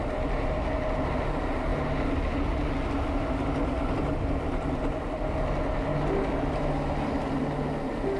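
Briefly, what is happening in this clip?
Steady rush of wind over the microphone of a bike-mounted action camera, mixed with tyre noise on pavement, as a mountain bike descends a steep paved road at speed.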